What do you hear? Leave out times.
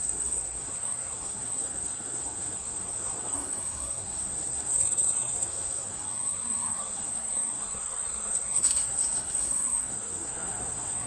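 Night insects trilling.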